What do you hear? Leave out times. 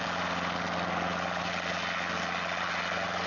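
Small two-seat piston helicopter (Robinson R22) with its engine and rotor blades running at power as it lifts off and flies past, a steady engine hum under a loud rotor and air noise.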